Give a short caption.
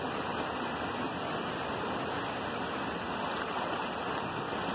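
Waterfall, its falling water making a steady, unbroken rush.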